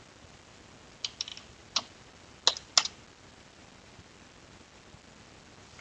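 Computer keyboard keystrokes: a quick run of four light taps about a second in, then three single, harder key presses over the next second, the last two the loudest.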